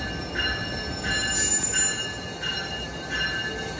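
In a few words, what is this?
train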